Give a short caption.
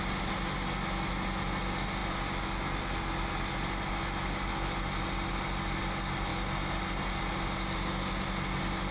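Single-engine piston propeller aircraft in level flight, heard inside the cockpit: a steady engine and propeller drone at a constant pitch.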